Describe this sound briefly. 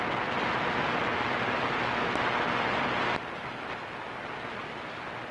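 AM radio receiver tuned to a distant station on 1490 kHz, giving a steady hiss of static with no programme audible.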